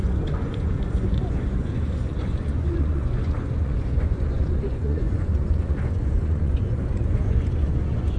Ljubljanica-Grubarjev prekop, Ljubljana - at the rivers, ambience
Ljubljanica river meet Grubarjev canal, ambience
(Sony PCM D50, DPA4060)